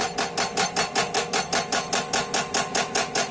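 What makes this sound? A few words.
hydraulic breaker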